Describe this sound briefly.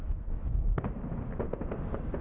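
Fireworks shells bursting over the water: a quick run of sharp pops and crackles.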